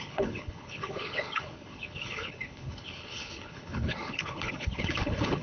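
Eating sounds close to the microphone: chewing and wet lip smacks while eating pork and rice by hand, with a few sharp clicks.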